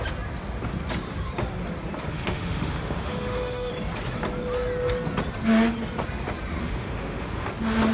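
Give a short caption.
Passenger coaches rolling past at low speed.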